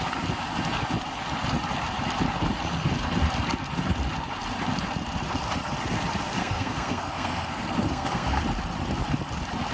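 Express train running on the line: the steady rumble and rapid clatter of coach wheels on the rails, as heard from inside a moving passenger coach.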